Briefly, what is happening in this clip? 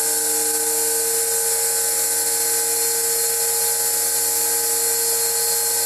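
Bench grinder motor and its grinding wheels spinning on a variable-frequency drive: a steady whine over a high rush of air.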